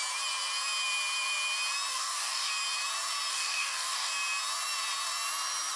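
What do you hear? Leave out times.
Right-angle electric drill running under load as a 13/64-inch bit is fed into the Bridgeport mill's cast-iron saddle.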